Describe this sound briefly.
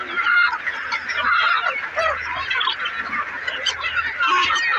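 A large flock of chickens calling all at once, a dense, continuous chatter of many overlapping hen calls.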